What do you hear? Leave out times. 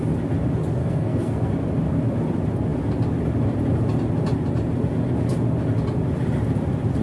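Hino RK8 bus's six-cylinder diesel engine and tyre rumble heard from inside the cab at steady highway cruise, a dense, even drone.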